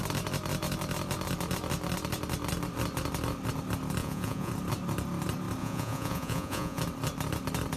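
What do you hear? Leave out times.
Suzuki GT750 'Kettle' two-stroke triple running.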